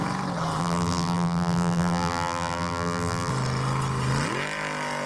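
Formula Offroad buggy's engine running at high revs as it climbs a steep dirt hill. The engine note holds steady, sags slightly about two seconds in, then rises sharply near the end as it revs up.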